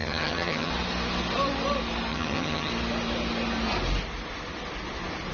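Steady hum of running sawmill machinery over a constant hiss; its tone cuts out about three and a half seconds in. Workers' voices are heard briefly in the background.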